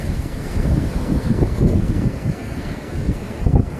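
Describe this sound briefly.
Wind buffeting the microphone, a low rumble that swells and drops in irregular gusts, over the wash of surf on the shore.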